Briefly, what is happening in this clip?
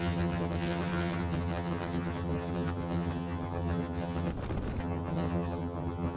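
Wind buffeting the microphone: a steady, dense rushing noise with a strong low rumble.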